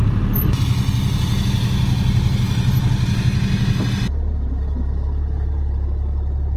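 Ram 3500 pickup's diesel engine running at low speed while the truck reverses toward a fifth-wheel hitch, a steady deep drone. About four seconds in, the hiss over it drops away abruptly, leaving only the low hum, with a few faint clicks near the end.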